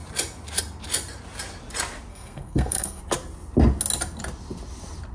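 Hand ratchet wrench clicking as 10 mm nuts are tightened on a turbocharger's wastegate actuator bracket: separate sharp clicks about two to three a second, with a few louder metal knocks in the middle.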